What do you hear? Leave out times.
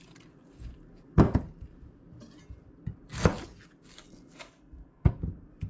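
Dry, papery yellow-onion skin crackling and tearing as it is peeled by hand.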